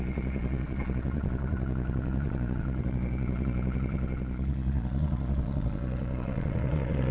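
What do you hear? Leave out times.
Ducati Multistrada 1200S's V-twin engine running steadily while ridden, heard from on the bike along with road and wind noise.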